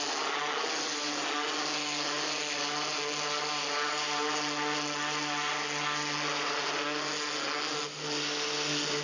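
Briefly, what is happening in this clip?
Pressure washer's 14 HP Kohler gasoline engine running steadily under load, with the high-pressure water jet hissing as it blasts mud off steel excavator tracks.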